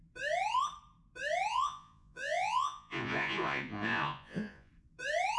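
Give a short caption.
A building emergency warning system over the hotel's public-address speaker.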